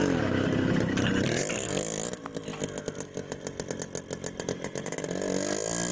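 Motorcycle engine revving up and down as it pulls away with two riders, then settling into a rapid popping beat that fades as the bike rides off.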